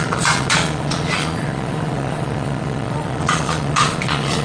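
Metal spoon scraping and clinking against a small stainless-steel cup as thick ground masala paste is scooped out, in a few short clusters near the start and again near the end. A steady low hum runs underneath.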